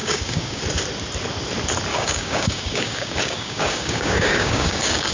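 Dry soil being scraped and sprinkled with a stick and gloved hands over a buried wild dog trap: a run of small scratches, taps and soft rustles, with one sharper tick a little before halfway.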